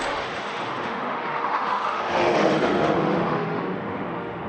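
A loud, dense roar from a large field of endurance-racing superbikes being fired up and revved together at a running start, swelling about two and a half seconds in.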